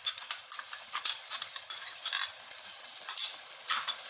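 A kadhai of sauce and vegetables being stirred over the heat. A utensil clicks and scrapes against the pan at irregular intervals, several times a second, over a faint sizzle.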